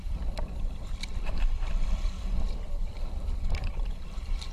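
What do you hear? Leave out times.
Kayak paddling: a double-bladed paddle dipping and splashing into the water on each side with irregular drips and splashes, over a steady low rumble.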